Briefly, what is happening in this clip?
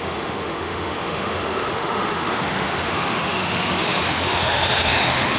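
Jet engines of a Batik Air Airbus A320 on its landing rollout.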